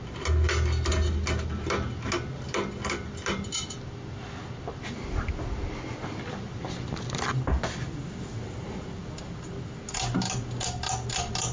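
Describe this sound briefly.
Ceiling fans running, with a low motor hum that comes and goes.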